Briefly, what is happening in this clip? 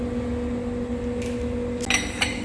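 Metal lathe running with a steady machine hum and occasional clinks of metal.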